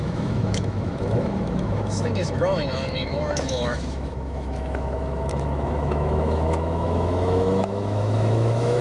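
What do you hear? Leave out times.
A 2013 Subaru WRX STI's turbocharged 2.5-litre flat-four, breathing through a Milltek catback exhaust, heard from inside the cabin on the move. The engine pitch rises and falls several times through gear changes.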